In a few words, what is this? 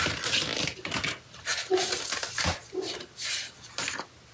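plastic packaging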